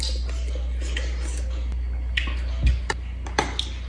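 A metal spoon clicking and scraping against a ceramic dish of fruit salad, in small scattered ticks, with a single dull thump a little under three seconds in.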